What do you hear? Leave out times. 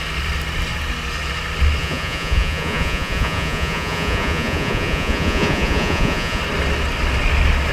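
CAT 320E excavator's diesel engine running at a steady hum while it moves stone, with stones clattering.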